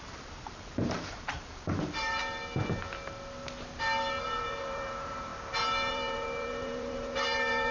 Portesham, Dorset, UK - church door and bells
opening of gate, church door and bells ringing
19 October 2013, 11:00